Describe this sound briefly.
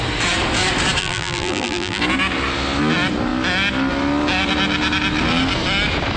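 Dirt bike engine revving, its pitch rising and falling over and over as the rider works the throttle.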